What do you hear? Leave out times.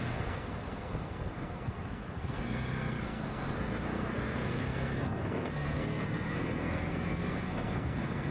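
Motorcycle ridden in traffic as heard from a helmet camera.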